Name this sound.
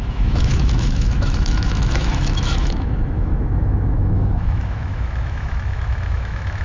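rumble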